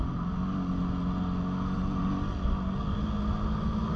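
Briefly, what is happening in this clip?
Dirt bike engine running under way at fairly steady revs, its pitch shifting a few times, with wind rumbling on the microphone.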